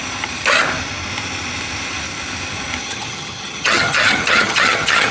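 Motorcycle landing gear being powered through its travel by its actuator with the engine off: a steady low mechanical running sound, with a single short harsh noise early on and a quick run of five or six short harsh noises near the end.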